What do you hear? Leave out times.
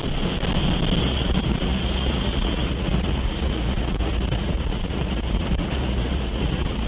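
Loud, steady wind noise buffeting the nest camera's microphone, a continuous low rumble with a hiss above it.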